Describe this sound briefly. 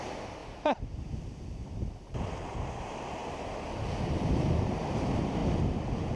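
Ocean surf breaking and washing up over the sand around the feet, with wind buffeting the microphone.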